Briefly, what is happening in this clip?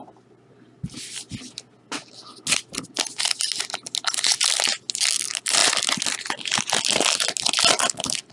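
A trading-card pack's wrapper being torn and crinkled by hand.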